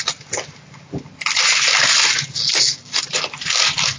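Crinkling and tearing of a foil-wrapped Upper Deck Series 1 hockey card pack being opened by hand. It comes as several short rustles, with a longer one about one and a half seconds in.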